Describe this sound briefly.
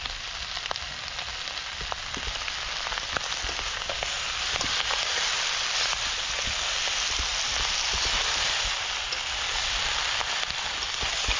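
Pork pieces frying in hot oil in a pan, a steady sizzle with scattered pops and crackles.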